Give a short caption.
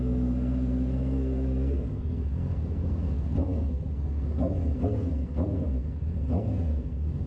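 Honda CB650R's inline-four engine running as the motorcycle is ridden.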